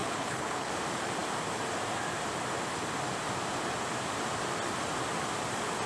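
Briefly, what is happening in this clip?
Rain falling steadily in a dense, even hiss.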